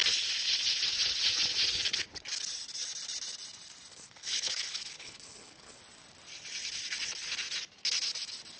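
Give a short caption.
Abrasive paper rubbed by hand along the steel blade of an antique drawknife, rasping in long strokes with brief pauses.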